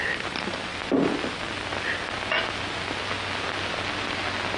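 Steady hiss of an old optical film soundtrack, with a few faint clicks and a soft knock about a second in.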